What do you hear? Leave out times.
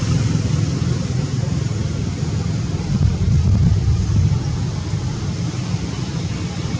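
Steady low outdoor rumble, like wind on the microphone or a nearby engine.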